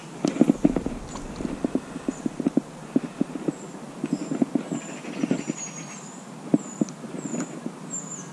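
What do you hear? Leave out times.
Irregular light knocks and taps.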